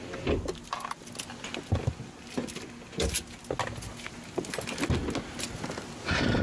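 Handling noise inside a car cabin as someone moves to get out: scattered clicks, knocks and rustling, with a louder scuffing rush near the end.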